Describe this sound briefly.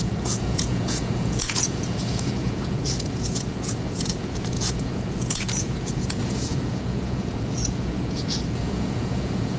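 Scissors cutting paper hexagons from a sheet of notebook paper: irregular sharp snips and clicks with paper rustling as the sheet is handled.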